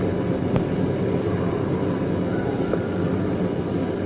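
Steady low background rumble and hiss of an old 1987 discourse recording, with faint steady tones and a faint click about a second in and another about three seconds in.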